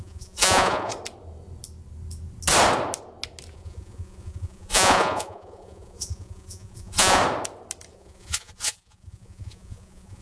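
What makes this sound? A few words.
pistol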